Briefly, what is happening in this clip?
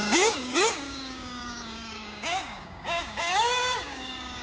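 Agama N1 1/8-scale nitro buggy's Nova B5R two-stroke glow engine, freshly broken in, revving in repeated rising and falling bursts as the buggy is driven, dropping back to a steady idle between them.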